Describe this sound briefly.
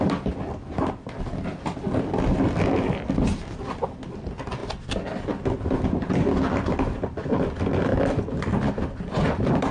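A cardboard retail box being handled and opened: flaps pulled, cardboard scraping and rustling, with many irregular knocks and thumps.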